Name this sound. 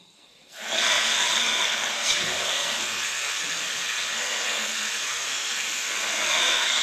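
engine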